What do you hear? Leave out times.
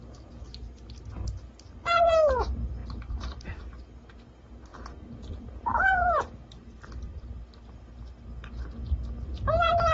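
Young kitten mewing repeatedly.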